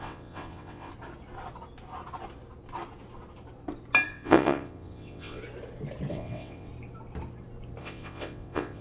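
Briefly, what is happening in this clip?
Glass mason jars, their plastic lids and tubing being handled and set down: scattered light clinks and taps, with a few louder knocks.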